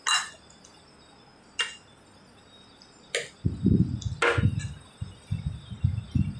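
Plastic fork and knife clicking against a plate, four sharp clicks a second or more apart. In the second half, dull low knocks and rubbing as food is cut on the plate.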